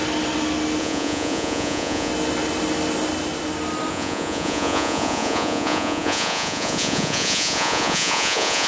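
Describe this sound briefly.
Brokk 160 remote-controlled demolition machine running, its hydraulics giving a steady whine whose pitch and level shift as the arm works, with occasional knocks.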